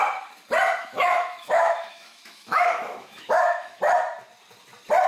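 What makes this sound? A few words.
dog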